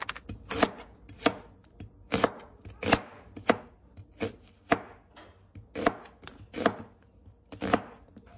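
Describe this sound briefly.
Kitchen knife chopping an onion on a plastic cutting board.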